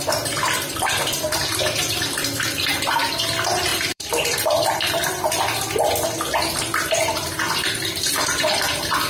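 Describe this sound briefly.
Running water splashing and bubbling steadily, close up, full of small gurgling blips.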